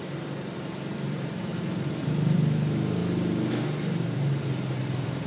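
A motor engine running with a low hum, growing louder about two seconds in and then easing off, with a single light click about three and a half seconds in.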